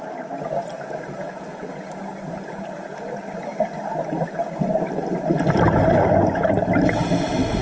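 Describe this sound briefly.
Underwater sound of scuba breathing through a regulator.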